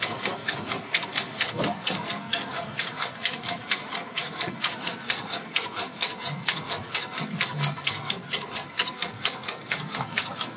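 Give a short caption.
Automatic paper carton erecting machine running.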